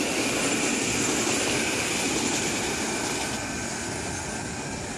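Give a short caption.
CPTM 8500-series electric multiple unit pulling away from a station.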